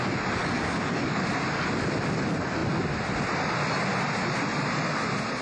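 Hurricane wind blowing hard across a camcorder microphone: a steady, even rush of noise.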